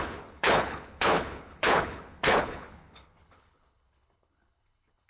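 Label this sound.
shotgun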